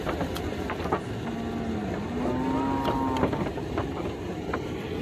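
A calf moos once, a drawn-out call of about two seconds that dips briefly and then holds, with scattered knocks of hooves and bodies against the wooden boards of the cattle chute.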